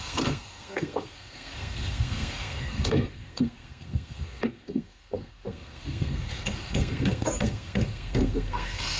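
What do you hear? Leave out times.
A heavy wooden mallet knocking wooden wedges into a thick timber plank.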